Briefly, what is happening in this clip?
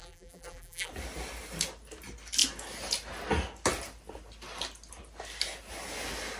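Two people eating instant noodles: slurping and chewing, with scattered light clicks of a fork and chopsticks against plates.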